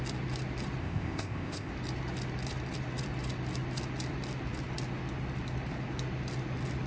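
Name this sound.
wood carving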